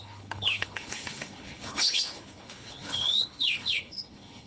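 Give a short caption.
Songbirds chirping, short high whistled chirps several times, with a young Javan myna fluttering in its wire cage.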